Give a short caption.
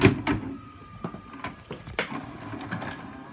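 A VHS cassette being pushed into a VCR: a run of loud plastic clacks and clunks as it goes in and the loading mechanism takes it.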